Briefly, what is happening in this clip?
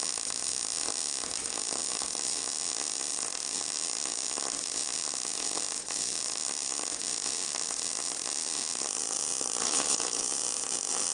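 MIG/MAG welding arc on 3 mm steel sheet, run at low settings (62 A, 16.2 V, wire feed 4.0) in short-arc mode: a steady crackling buzz as a vertical-up weave bead is laid.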